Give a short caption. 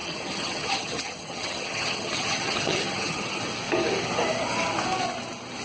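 Baby bok choy sizzling in hot oil in a wok as it is stir-fried with a wooden spatula, a steady sizzle broken by short scrapes and knocks of the spatula against the pan.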